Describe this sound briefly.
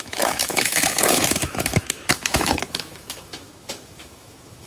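A foil trading-card pack being torn open and its wrapper crinkled.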